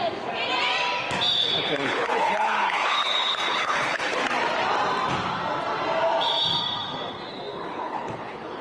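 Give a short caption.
Echoing gymnasium crowd noise during and after a volleyball rally: players and spectators shouting and cheering, with the thud of the ball being hit.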